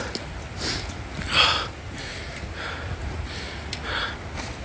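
A person breathing hard while walking, several breaths in a row, over a low steady rumble.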